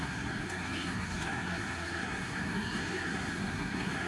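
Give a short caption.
HBXG crawler bulldozer's diesel engine running steadily while it pushes dirt.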